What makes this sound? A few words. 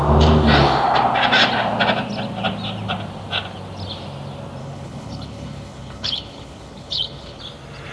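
birds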